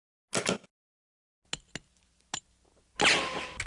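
A few sharp, isolated clicks in silence, then about three seconds in a short noisy swoosh with a falling tone that fades away, followed near the end by a quick run of clicks.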